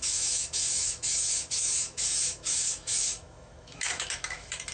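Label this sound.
spray can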